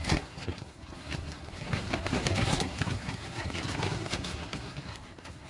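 Gale-force wind battering a small tent: the fabric flaps and snaps rapidly, over a low rumble of wind buffeting the microphone. A sharp crack comes just after the start, and the gusts build harder around the middle.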